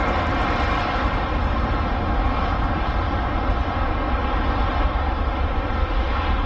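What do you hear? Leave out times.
Boeing 787-9 Dreamliner's Rolls-Royce Trent 1000 turbofans running as the jet taxies onto the runway, a steady whine of engine tones over a rumble.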